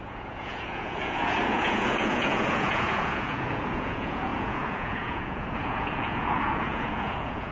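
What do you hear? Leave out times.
Road traffic: several cars passing one after another on the adjacent road, each swelling and fading.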